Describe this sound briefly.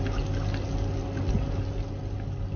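Sliced shallots frying gently in a little oil in a nonstick pan: a soft, steady sizzle with faint small pops.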